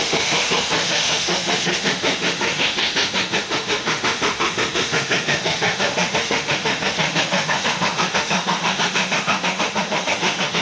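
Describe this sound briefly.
Two coupled South African Railways steam locomotives working with their cylinder cocks open: a steady hiss of escaping steam.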